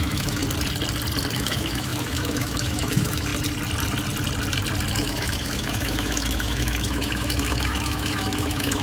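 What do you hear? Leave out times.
Water falling steadily into a turtle tub, a constant running and splashing from the tank's inflow churning the surface.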